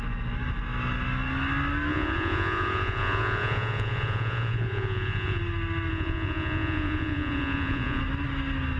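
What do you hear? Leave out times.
Onboard sound of a racing superbike's engine at speed, its pitch rising and falling in long sweeps as it accelerates down the straights and slows for corners.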